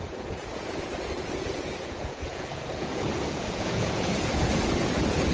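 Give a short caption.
Sea waves washing.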